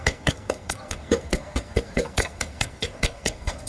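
Wooden pestle pounding sun-dried cassava pieces in a wooden mortar to make flour: a quick, even run of sharp knocks, about five a second.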